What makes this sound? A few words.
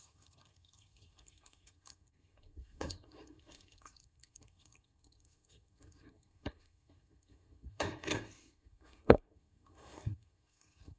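cooking pot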